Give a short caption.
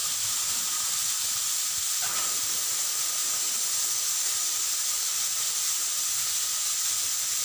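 Air hissing steadily out of a truck tyre's valve as the tyre is deflated before its bead is broken.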